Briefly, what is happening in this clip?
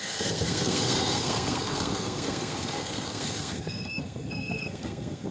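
Currency-counting machine feeding a stack of paper banknotes.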